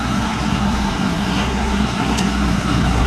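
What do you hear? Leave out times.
1988 Ford 4610 tractor's three-cylinder engine running steadily at low speed as the tractor drives.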